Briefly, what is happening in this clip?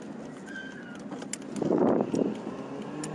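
Steady road and engine noise inside a car driving in strong wind.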